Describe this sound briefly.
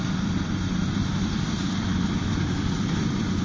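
Rice combine harvester's diesel engine running steadily under load as it cuts, a constant low hum that holds the same pitch throughout.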